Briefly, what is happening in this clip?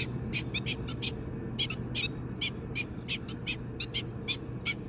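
Passenger train rumbling along the track, fading steadily as it moves away.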